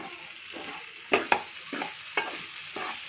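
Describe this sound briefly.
Metal spoon scraping and knocking against a metal pot as minced mutton (keema) is stirred into fried onions, irregularly, over a steady sizzle of frying in oil.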